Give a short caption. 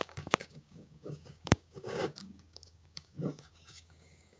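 Close handling noise.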